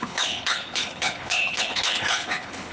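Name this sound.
hammer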